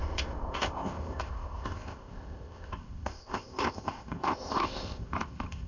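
Small screwdriver clicking and scraping in the screw terminals of a solar charge controller as cable ends are tightened in: irregular light ticks, with a few sharper clicks about three and a half to four and a half seconds in.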